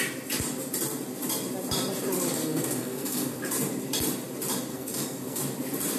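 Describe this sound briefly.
Automix mortar mixer running its EN 196-1 fast-speed stage.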